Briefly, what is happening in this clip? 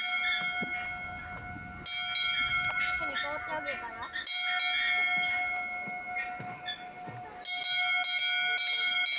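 A small hanging bell rung by pulling its rope.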